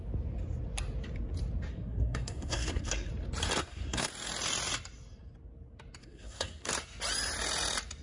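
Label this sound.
cordless drill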